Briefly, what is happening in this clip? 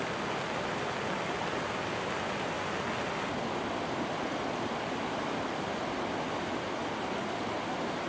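Rushing muddy floodwater heard as a steady wash of noise, mixed with rain.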